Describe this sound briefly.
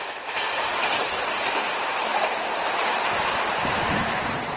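381-series electric limited express train passing on a curve: wheels clattering over the rail joints, with a thin high squeal from the wheels in the curve.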